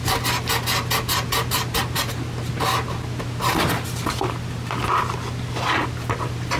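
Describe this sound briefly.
A 5/32-inch drill bit twisted by hand through punched holes in a thick journal cover, rasping as it reams the holes wider.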